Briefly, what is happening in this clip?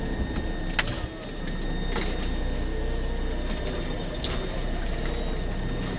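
Boat engine running with a steady low hum, overlaid by a handful of sharp clicks and knocks from a wire crab pot being handled as crabs are sorted out of it.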